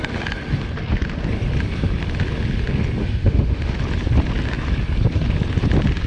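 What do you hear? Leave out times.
Wind rushing over the microphone and a Marin Alpine Trail XR mountain bike's tyres rolling fast over a rough dirt trail, with occasional knocks and clatter as it hits bumps.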